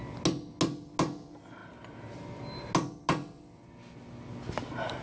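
Hammer striking a blunt chisel to stake the collar of a freshly torqued front axle nut into the axle shaft. Three sharp metal-on-metal strikes come about a third of a second apart, then two more about two seconds later and a lighter tap near the end, each with a brief ring.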